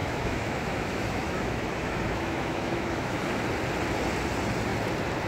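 Small lake waves lapping and washing on a pebble shore, a steady wash of water.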